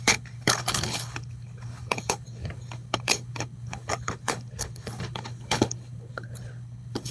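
Plastic DVD cases being handled and opened: a string of sharp, irregular clicks and clacks over a faint steady hum.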